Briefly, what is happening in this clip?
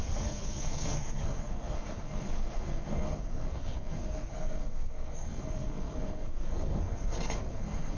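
Volvo B11R sleeper coach cruising at highway speed, heard from the front cabin: a loud, dense rumble of road and engine noise with a faint steady whine that drifts slowly in pitch.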